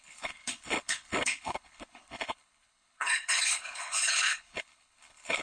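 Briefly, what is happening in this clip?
A few sharp knocks as a ball of dough is handled over a stainless steel bowl.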